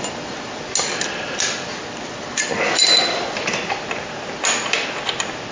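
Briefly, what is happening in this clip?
Steel wrenches clinking as they are handled on the Model T Ford engine while its manifold studs are set with two locked nuts: an irregular string of sharp metallic clicks and clinks.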